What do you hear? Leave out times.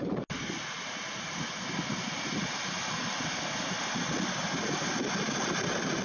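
Case IH Quadtrac 620 tractor's big diesel engine working under load as it pulls a wide cultivator.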